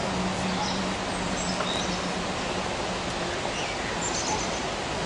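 Steady outdoor background noise with a faint low hum that stops about three and a half seconds in. A few faint bird chirps come about four seconds in.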